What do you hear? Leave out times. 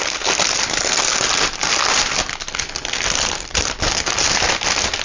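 Clear plastic packaging crinkling steadily as hands handle a bag and pull out a bundle of small plastic bags of diamond painting drills.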